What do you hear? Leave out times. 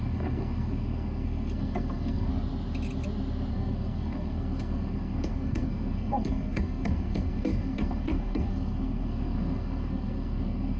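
Toyota 1RZ four-cylinder petrol engine running at a steady idle with its timing chain and valve gear uncovered.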